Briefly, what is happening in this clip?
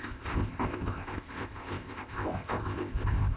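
Haier HW80-B14979 front-loading washing machine's drum tumbling wet laundry through water: a low rumble from the turning drum with frequent sharp splashes and thuds as the clothes drop.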